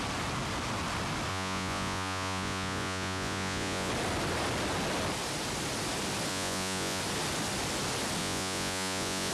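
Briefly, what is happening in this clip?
A swollen mountain stream in spate, white water rushing and pouring down over rocks in a loud, steady rush.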